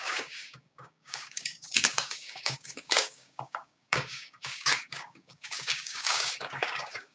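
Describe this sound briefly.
Hockey card pack wrappers being torn open and crinkled, and cards and cardboard handled, in a run of irregular rustling and tearing bursts.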